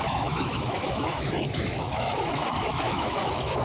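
Harbour background sound with passing boats, played back at five times normal speed: a dense, jittery hiss with no steady tone.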